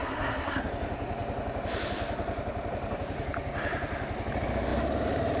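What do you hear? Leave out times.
Kawasaki KLR 650's single-cylinder engine running steadily under way, heard from on the bike with its exhaust pulsing evenly.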